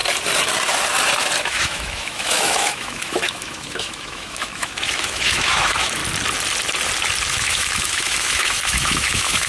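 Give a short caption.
Chicken drumsticks deep-frying in hot oil in a large iron kadai, a dense sizzle.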